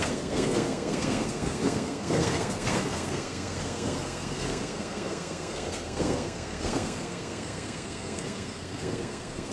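Cabin noise of a double-decker bus on the move: a steady rumble of engine and road, with the body and fittings knocking and rattling several times.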